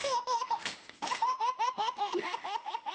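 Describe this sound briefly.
Baby laughing hard in repeated short belly-laugh bursts, one after another, mixed with the rustle and rip of paper being torn.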